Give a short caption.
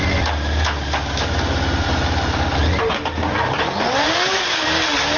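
Honda CBR600 motorcycle engine driving a giant home-built blender.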